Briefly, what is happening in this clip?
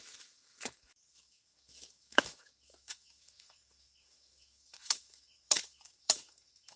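Machete chopping into soil and roots to dig out a bamboo shoot.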